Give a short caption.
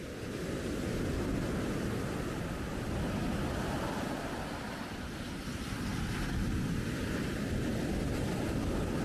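Surf washing up the beach and wind rushing over the microphone.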